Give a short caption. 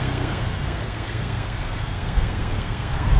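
Street traffic: a motor vehicle passes close by.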